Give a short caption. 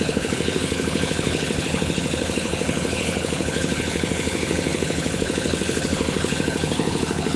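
A small engine running steadily at a constant speed, a low hum with a fast, even beat.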